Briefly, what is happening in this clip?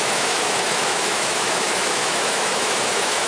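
Rockway Falls and the stepped cascades below it.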